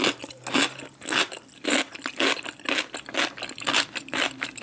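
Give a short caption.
Close-miked chewing of crunchy food.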